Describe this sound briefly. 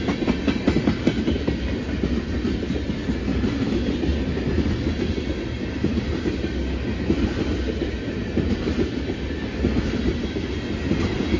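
Freight train cars rolling past: steel wheels clattering over the rail joints in a steady clickety-clack.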